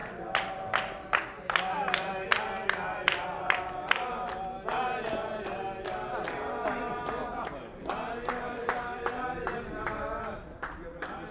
jerusalem - chant de chabbat dans les rues de Jerusalem